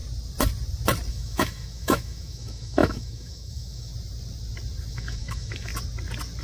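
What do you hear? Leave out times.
Hammer blows driving a nail into a wooden board.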